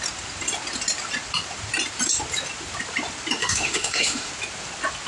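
Irregular short clicks, smacks and light clinks of people eating by hand from plates: lip smacks and chewing, with dishes knocking now and then.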